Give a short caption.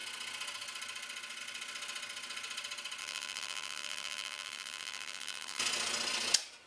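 Scroll saw running steadily as its fine blade cuts through thin brass bar.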